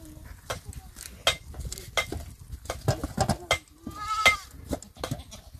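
A goat bleats, one wavering call about three and a half seconds in, among the scattered clicks and knocks of a goat herd moving in a pen.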